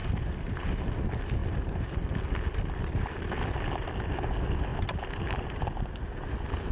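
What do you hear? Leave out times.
Wind buffeting an action camera's microphone on a fast mountain-bike descent, a loud steady rush, with the Trek 4500's tyres crunching over a gravel road and the bike rattling in a steady run of small clicks.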